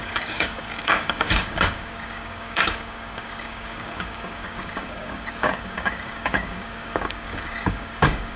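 Scattered light clicks and knocks of small objects being handled, about a dozen at irregular intervals, over a faint steady hum.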